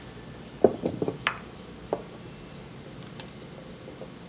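Several light taps and clicks of a measuring cup against a clay bowl and a glass jar as powdered dried herb is scooped and tipped in, mostly in the first half, with faint ones near the end.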